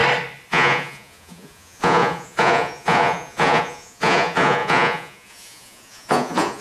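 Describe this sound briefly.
Wooden mallet knocking on the chestnut-wood panels of a box being assembled: about a dozen sharp blows in quick runs.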